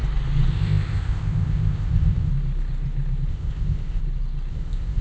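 Turbocharged K24/K20 four-cylinder and straight-piped exhaust of an AWD-converted 2002 Acura RSX Type-S running with a steady low drone while driving. Heard from inside the cabin with the windows down.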